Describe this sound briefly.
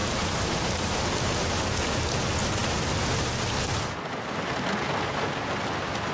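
Steady rain falling.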